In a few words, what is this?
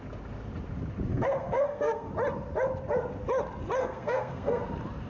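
dog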